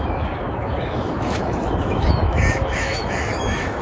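A bird calling outdoors: a quick run of about four short, harsh calls a little past the middle, over a steady low rumble of background noise.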